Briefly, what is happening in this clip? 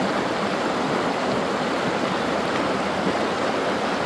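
Shallow stream rushing over rocks, a steady hiss of running water.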